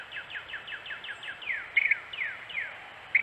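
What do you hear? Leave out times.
Carolina wren calling.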